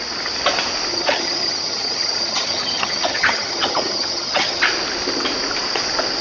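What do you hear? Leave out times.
Forest ambience: a steady high insect drone with scattered clicks and crackles.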